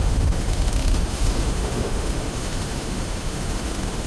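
Wind buffeting an outdoor camera microphone, a low rumble that is strongest in the first half second and then eases.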